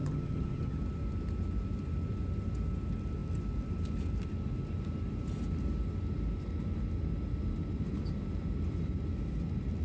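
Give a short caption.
Jet airliner cabin noise during the descent toward landing: a steady low rumble of the engines and airflow, with a faint steady high whine running through it.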